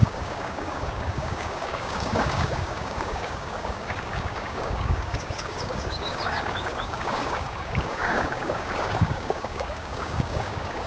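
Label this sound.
sea waves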